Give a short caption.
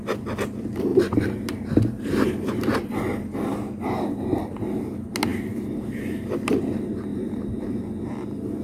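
Steam iron sliding and rubbing over crochet lace on a cloth-covered ironing surface, with scattered light knocks and taps as the iron is set down and the lace motifs are handled.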